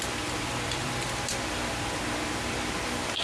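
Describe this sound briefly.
Plastic LEGO Technic beams and gears clicking and knocking as they are handled and pressed together.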